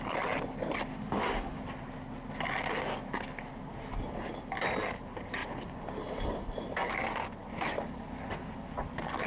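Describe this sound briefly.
Steel brick trowel scraping and tapping on brick and wet mortar as bricks are pressed into the mortar bed and the squeezed-out mortar is cut off.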